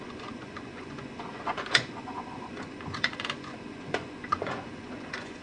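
Irregular small clicks and knocks from handling an opened battery charger's metal chassis and its wiring and connectors, the sharpest click about two seconds in.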